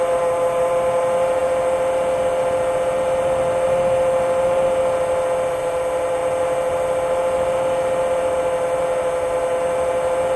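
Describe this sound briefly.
Chimera 7 long-range FPV quadcopter's motors and propellers running at steady cruise throttle: a constant hum with a strong single pitch and fainter overtones above it, barely changing.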